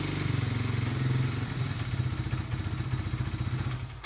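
2005 Polaris Phoenix ATV's Aeon-built single-cylinder engine running at idle after its new starter clutch and stator, the idle still not fully set. Near the end there is a sharp knock and the engine is shut off and runs down.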